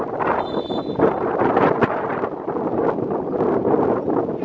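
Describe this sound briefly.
Wind buffeting the microphone over an outdoor football pitch.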